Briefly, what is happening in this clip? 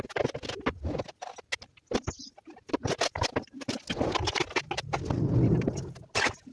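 Irregular sharp clicks and knocks of laminated plywood wardrobe doors and their metal hinges being handled, swung and fitted to the cabinet.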